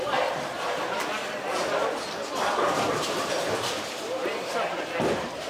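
Busy bowling alley din: indistinct chatter of many voices, with a heavy thud a little after four and a half seconds in.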